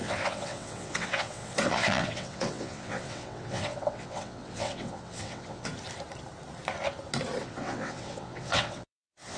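A spatula stirring chicken and vegetables in a karahi (wok), with irregular scrapes against the pan over a light, steady frying sizzle. The sound cuts out completely for a moment near the end.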